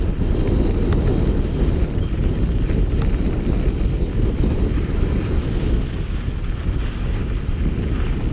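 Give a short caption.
Loud, steady rumble of wind buffeting the bike-mounted camera's microphone, mixed with tyre noise over a dirt trail as a mountain bike rides downhill, with a few faint rattles.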